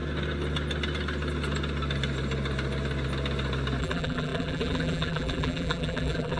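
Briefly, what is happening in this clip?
Small crawler bulldozer's diesel engine running steadily as the dozer pushes and levels soil.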